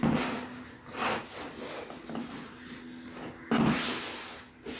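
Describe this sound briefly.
Vinyl seat cover being pulled, rubbed and smoothed by hand over a foam motorcycle seat.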